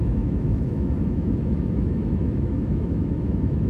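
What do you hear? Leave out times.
Steady cabin noise inside an Airbus A320neo climbing after takeoff: a low, even rumble of engines and airflow with a faint steady tone on top.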